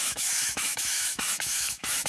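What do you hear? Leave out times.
Handheld air pump being worked by hand to top up an inflatable boat, each stroke a short hiss of air through the hose, repeated rapidly.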